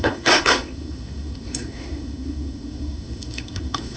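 Plastic screw lid of a small Perfect Pearls pigment jar being twisted open: two short, loud scraping clicks about half a second in, then a few faint ticks.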